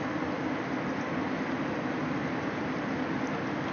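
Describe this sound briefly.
Steady rushing and trickling of liquid in a car-body dip tank as a body shell is dipped through the bath, with a steady low hum of the plant underneath.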